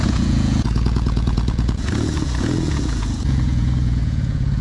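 BMW R18's 1,802 cc boxer twin running loud through a custom 2-into-2 full-system exhaust, with a deep, pulsing note. The pitch shifts with the throttle in the middle, then settles into a steady run as the bike moves off.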